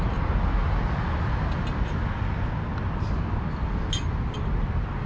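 Steady low rumble of wind buffeting the microphone as it turns on a spinning playground merry-go-round, with a couple of faint metallic clicks near the middle and end.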